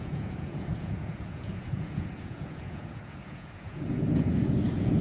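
Steady rain falling on a wet street, with a low rumble that swells about four seconds in.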